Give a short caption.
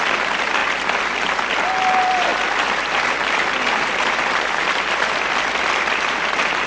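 Concert audience applauding steadily.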